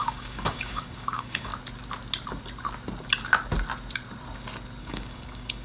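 Close-miked wet eating sounds: lips and teeth working on a piece of sauce-coated cooked seafood, a string of small sticky clicks, smacks and drips, with a firmer bite about three and a half seconds in.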